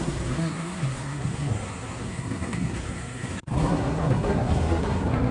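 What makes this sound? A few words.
road riding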